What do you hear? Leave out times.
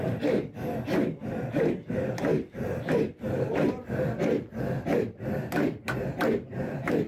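A group of men performing a Sufi 'imara dhikr.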